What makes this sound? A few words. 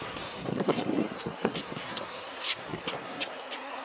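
wind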